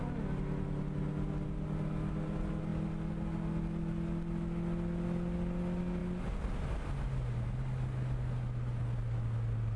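Car engine under acceleration, its pitch climbing steadily, then dropping sharply about six and a half seconds in and easing slowly lower, over a steady rush of road noise.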